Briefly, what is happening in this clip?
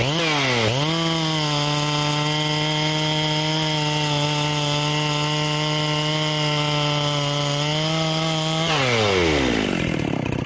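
Two-stroke chainsaw revved with a few quick throttle blips.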